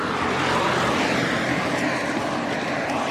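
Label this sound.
road traffic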